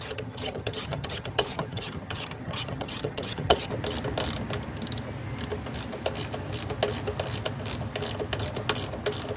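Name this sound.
ratchet wrench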